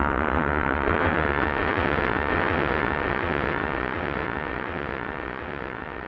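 A sustained ringing drone with a few slowly rising tones over a noisy wash, fading out steadily.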